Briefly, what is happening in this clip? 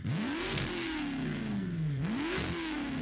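2018 BMW M6's twin-turbo V8 sounding through its newly fitted exhaust.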